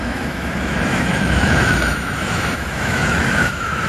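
Shinkansen high-speed train running past the platform: a rushing noise that grows louder after the first second, with a steady high whine over it.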